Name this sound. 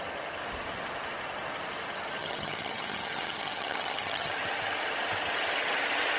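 car engine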